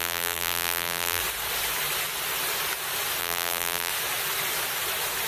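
Steady rush of water splashing in a public fountain, an even hiss with no breaks.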